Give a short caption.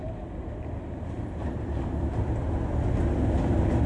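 English Electric Class 37 diesel locomotive.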